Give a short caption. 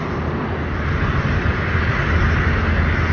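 Steady low rumble with a hiss: continuous outdoor background noise with no distinct event.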